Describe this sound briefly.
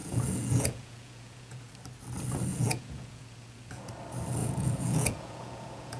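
Gerber pocket knife blade drawn lightly through the ceramic finishing slot of a Smith's Pocket Pal sharpener.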